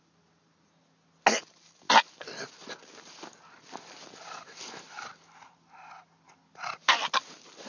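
English bulldog snorting and grunting at close range: two loud, sharp snorts about one and a half seconds in, softer grunts through the middle, and another run of loud snorts near the end.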